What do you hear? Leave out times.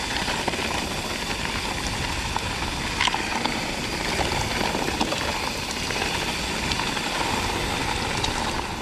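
Mountain bike riding a rough gravel and stone track: wind buffeting the camera microphone, with the tyres crunching over loose stones and the bike rattling over bumps.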